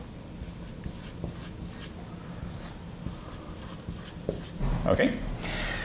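Dry-erase marker writing on a whiteboard: a string of faint, short scratchy strokes.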